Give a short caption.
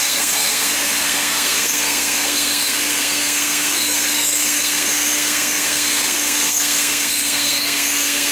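A FiatAllis AD20B crawler dozer's replacement Iveco diesel engine running hard with a steady drone while the machine rips tough, rocky ground with its rear ripper.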